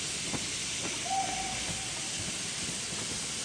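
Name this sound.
steam locomotive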